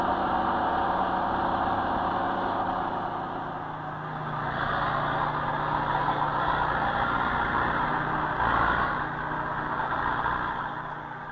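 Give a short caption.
Heavy earthmoving machinery, draglines and crawler bulldozers, running steadily as they backfill a pipeline trench.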